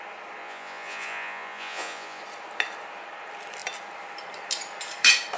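A metal utensil and a ceramic plate making a few light clinks and short scrapes as a fried egg is set down on the plate. The sharpest clink comes a little past five seconds in.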